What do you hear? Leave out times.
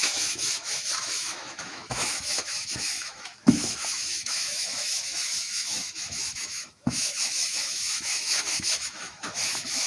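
Whiteboard duster wiping marker off a whiteboard: long rubbing strokes, hissy and high-pitched, broken by short pauses, with a few sharp knocks between strokes.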